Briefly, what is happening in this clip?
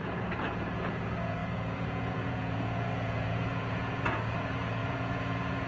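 Excavator grapple crushing a pile of wooden pallets: repeated sharp cracking and splintering of wood over the steady hum of the machine's engine.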